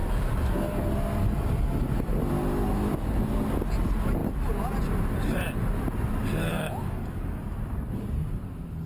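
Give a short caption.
BMW M6's naturally aspirated 5.0-litre V10 accelerating hard under full throttle, heard from inside the cabin.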